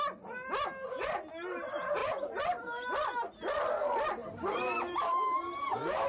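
Harnessed sled dogs barking, yipping and howling excitedly, several at once in a constant overlapping din, with a longer held howl about five seconds in.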